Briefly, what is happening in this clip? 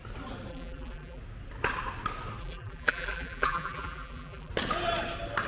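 Pickleball rally: many sharp pops of paddles striking the plastic ball and the ball bouncing on the hard court, some in quick runs, in a large indoor hall, with players' voices in between.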